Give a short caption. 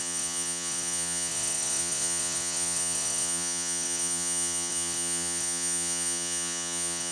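Home-built gas-fired fluid bed coffee roaster running mid-roast: its hot-air blower and gas burner make a steady rushing whine, with several steady high-pitched tones over the noise.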